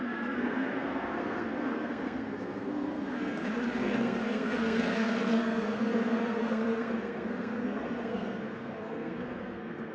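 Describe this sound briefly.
A pack of USAC midget race cars running at pace speed around the dirt oval under caution, their engines droning together.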